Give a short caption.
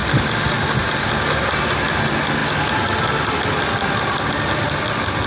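Hyundai i40 2.0-litre four-cylinder engine idling steadily.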